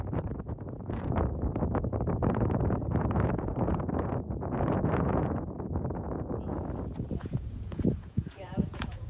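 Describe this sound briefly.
Wind buffeting the microphone in gusts, with indistinct voices under it.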